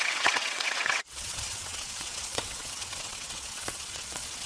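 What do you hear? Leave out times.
Food sizzling and crackling in hot oil in a wok, with the scrape and clatter of stirring.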